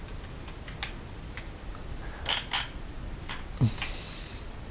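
Sparse, irregular clicks of a computer keyboard and mouse during code editing, about a dozen over six seconds, over a low steady room hum.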